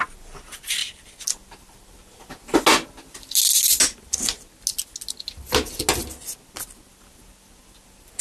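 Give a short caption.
Handling noises of paper craft work on a cutting mat: paper rustling and sliding.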